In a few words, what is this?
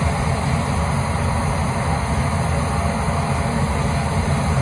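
engine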